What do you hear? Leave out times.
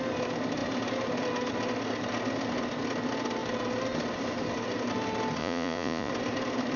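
Belt sander running steadily, its abrasive belt rasping against a knife held to it as the knife is ground and shaped.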